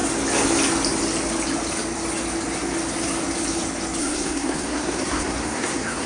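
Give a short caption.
Steady rush of running water in a small indoor pool, with a steady low hum under it.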